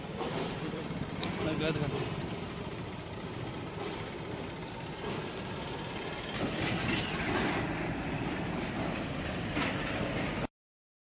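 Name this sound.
voices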